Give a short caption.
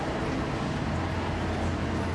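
Steady city street traffic noise, with people's voices mixed in.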